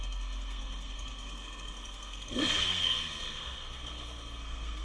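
Small dirt bike engine idling, revved once about halfway through: the pitch jumps up sharply and then sinks slowly back to idle.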